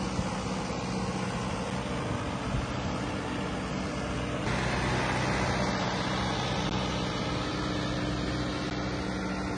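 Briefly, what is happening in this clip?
Diesel farm tractor engine running steadily while working through a flooded, muddy field. Its pitch and loudness shift abruptly a few times.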